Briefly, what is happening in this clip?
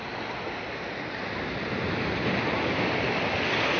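Sea waves washing on the shore, a steady rushing hiss that swells and eases in slow surges, with wind buffeting the microphone.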